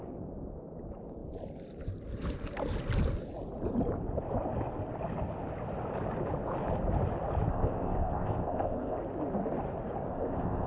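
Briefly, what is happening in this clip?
Wind buffeting the microphone over rushing water while surfing.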